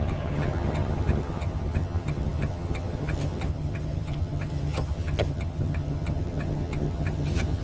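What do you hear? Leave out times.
Jeep Grand Cherokee driving, its engine and road noise heard from inside the cabin, with a steady low rumble that dips briefly a few times.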